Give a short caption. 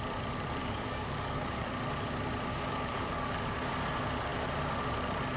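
Steady mechanical hum with a constant high whine, unchanging throughout.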